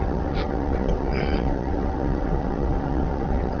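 Steady low background rumble, with a faint short sniff about one and a half seconds in as the forearm is smelled at close range.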